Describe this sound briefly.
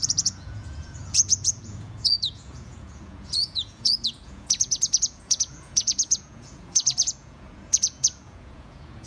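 Van Hasselt's sunbird (Leptocoma brasiliana) singing.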